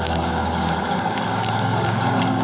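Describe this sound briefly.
Wahoo Kickr smart trainer whirring steadily under pedalling.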